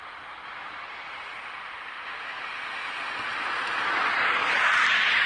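Highway traffic: road and tyre noise from a passing vehicle, swelling over a few seconds to its loudest about four and a half seconds in as it goes by close to the camera.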